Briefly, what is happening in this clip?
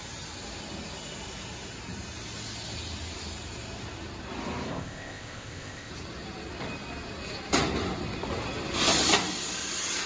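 Steady running noise of PVC pipe factory machinery.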